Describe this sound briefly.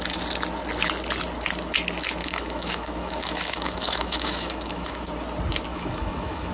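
Foil wrapper of a Pokémon Fusion Strike booster pack crinkling as it is torn open by hand.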